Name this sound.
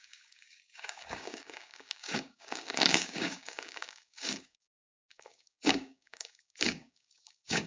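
slime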